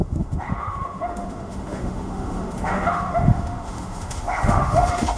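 German Shepherd Dog barking excitedly in short bursts, about one burst every two seconds, over dull low thumps.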